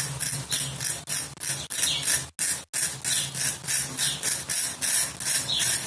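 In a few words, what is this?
straight razor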